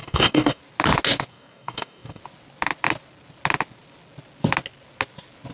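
Hand rubbing against a phone case, giving a string of short squeaks and clicks at irregular intervals. The loudest come about half a second in.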